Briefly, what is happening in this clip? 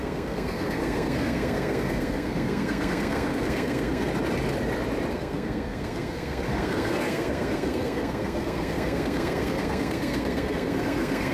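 Freight train boxcars rolling past close by, steel wheels running on the rails in a loud, steady noise that swells and eases a little.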